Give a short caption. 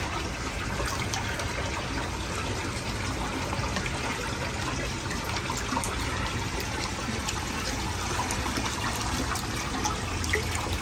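Steady splashing and trickling of water in a koi pond, its surface churned and bubbling.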